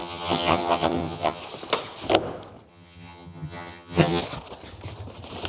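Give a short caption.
Latex balloons rubbing and crackling against each other as small balloon clusters are slid along and tied onto a long twisting balloon, with irregular handling noise.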